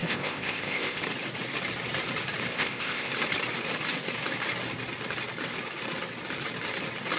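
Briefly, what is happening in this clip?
Wire shopping cart rolling, its wheels and basket rattling fast and steadily.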